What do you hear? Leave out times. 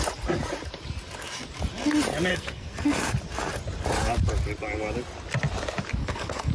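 Small electric RC rock crawler working over rocks: scattered clicks and knocks of tires and chassis on stone.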